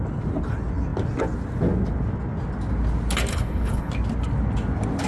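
A small engine running steadily with a low rumble. Three sharp clicks or knocks come over it, the loudest about halfway through.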